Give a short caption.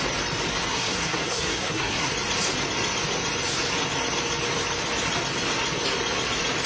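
Toilet-roll and kitchen-towel converting line running: a loud, steady machine clatter with a constant hum.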